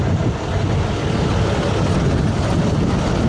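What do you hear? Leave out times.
Wind buffeting the camera microphone: a loud, uneven low rumble that flutters and gusts throughout.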